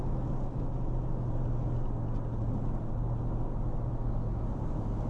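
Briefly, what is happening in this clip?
Road and engine noise heard from inside a vehicle cruising at highway speed.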